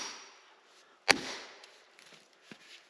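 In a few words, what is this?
felling wedge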